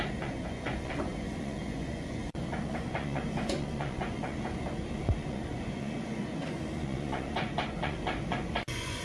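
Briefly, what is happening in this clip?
Chunks of raw meat being handled and washed in large aluminium basins, with bursts of rapid clattering and a few sharp knocks over a steady low hum.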